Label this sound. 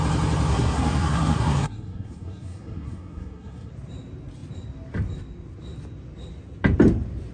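engine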